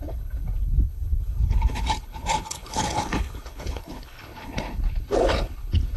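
Hollow concrete blocks knocking and scraping as they are set onto a stack, with a sharper knock about five seconds in.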